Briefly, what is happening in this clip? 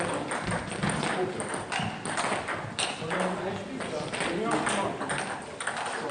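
Table tennis balls clicking off rackets and the table in quick, irregular rallies. Clicks from more than one table overlap.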